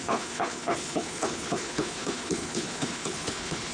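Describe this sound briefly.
Small hammer tapping rapidly and steadily on the fiberglass hull and deck of a Leopard 45 catamaran: a tap test listening for hollow-sounding spots that could be voids, delamination or dry fiberglass, against the solid thud of well-bonded laminate.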